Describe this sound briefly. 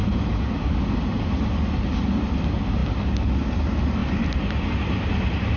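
Taiwan Railways passenger train running along the track: a steady low rumble with a few faint clicks.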